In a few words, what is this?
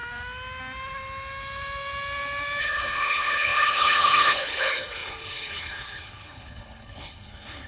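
RC car engine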